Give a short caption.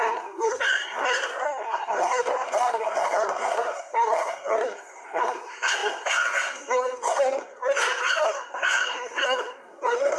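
A pack of dogs barking and yipping, many voices overlapping almost without pause.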